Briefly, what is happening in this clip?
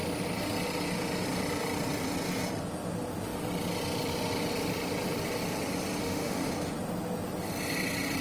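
Axminster AW305WL wood lathe running with a steady hum while a skew chisel cuts a small spindle.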